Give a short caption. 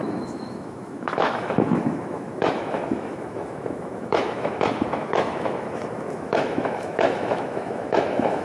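Fireworks going off.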